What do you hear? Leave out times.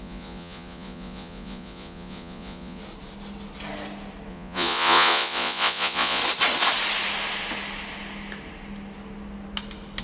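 MIG welder welding thin car-body steel in bursts.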